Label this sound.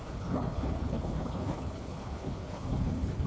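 RC car motor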